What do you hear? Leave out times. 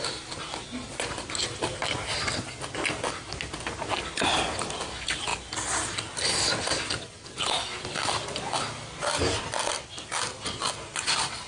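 Close-miked eating sounds: chewing, lip smacks and many short, wet mouth clicks, with fingers picking at fish and food on the plate.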